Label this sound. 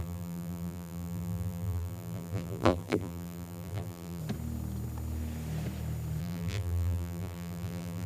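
car door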